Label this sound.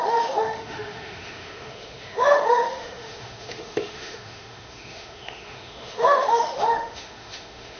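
dog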